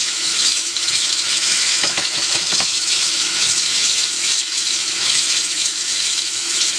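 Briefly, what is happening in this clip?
Kitchen tap water running steadily and splashing onto pea pods and loose peas in a plastic colander, while a hand stirs and turns the wet pods under the stream.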